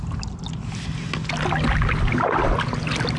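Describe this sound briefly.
Kayak paddling on calm water: a double-bladed paddle dipping and pulling through the water at irregular strokes, with water trickling and dripping off the blades between strokes.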